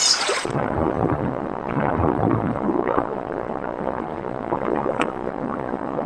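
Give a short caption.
Otters vocalizing.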